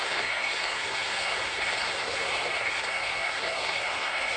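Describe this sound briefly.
Concorde's four Olympus 593 turbojets running at low power as the aircraft taxis: a steady jet noise with a high whine held on one pitch.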